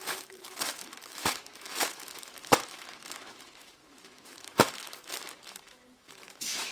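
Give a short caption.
Clear plastic packaging bag crinkling as stacks of folded scarves are slid into it and the plastic is smoothed down.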